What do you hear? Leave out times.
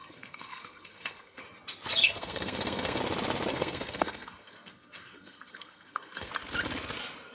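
Lovebirds bathing in a water bowl: splashing and flapping wet wings.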